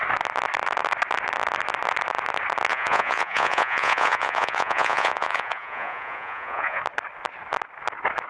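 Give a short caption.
Continuous rushing noise with dense, crackling clicks: wind and riding noise hitting a camera microphone on a moving bike.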